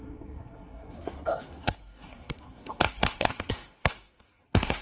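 Firecrackers going off: a rapid, irregular run of sharp bangs starting about a second in, bunching into quick clusters later on.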